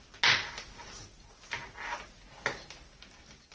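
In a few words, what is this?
cable handling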